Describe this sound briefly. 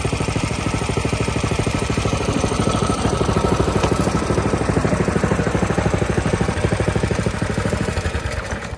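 Portable band sawmill's gas engine running at full speed while the band blade cuts through a log.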